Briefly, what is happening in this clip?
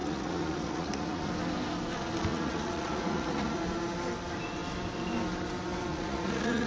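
A dense cluster of honey bees humming steadily inside a wooden hive, the buzz a layered drone whose pitch wavers slightly.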